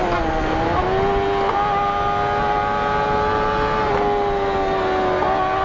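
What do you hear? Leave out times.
Kawasaki ZX-10R inline-four sportbike engine at highway speed, heard from the rider's seat.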